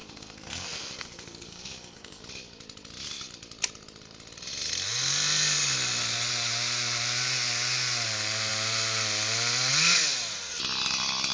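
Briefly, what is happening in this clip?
Echo CS-310 two-stroke chainsaw cutting up fallen tree limbs.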